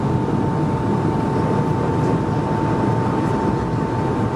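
Airliner jet engines at takeoff power heard from inside the cabin during lift-off and the initial climb: a steady, dense noise with one constant whine running through it.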